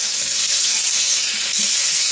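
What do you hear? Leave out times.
Kitchen faucet running in a steady stream into the sink, the water splashing over hands being washed under it.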